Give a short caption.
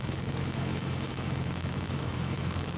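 Boat engine idling, a steady low hum.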